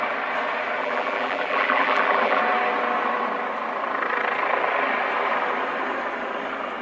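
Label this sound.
helicopter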